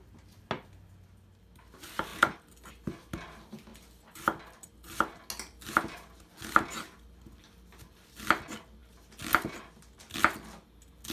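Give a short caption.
Kitchen knife slicing through tofu, onion and green chili peppers onto a wooden cutting board.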